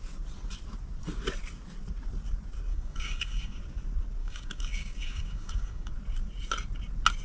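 Small clicks and scrapes of a baby-formula tin being handled: its plastic lid taken off and a scoop scraping in the powder.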